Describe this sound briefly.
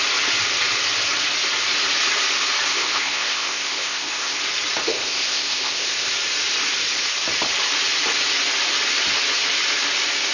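Flour-coated fish pieces shallow-frying in hot oil: a steady sizzle with a few small pops and crackles.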